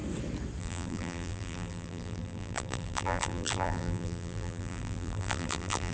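A few sharp clicks in two quick clusters, about two and a half seconds in and again near the end, over a quiet, steady low rumble.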